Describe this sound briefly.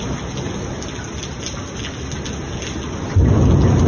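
Thunder rumbling over steady rain, with a fine ticking of drops.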